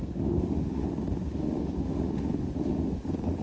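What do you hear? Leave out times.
A kitten purring steadily: a soft, continuous low rumble.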